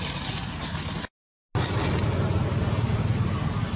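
Steady outdoor background noise, a low rumble with hiss, broken by a half-second dropout to silence about one and a half seconds in.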